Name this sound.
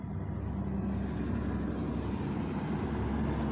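truck engine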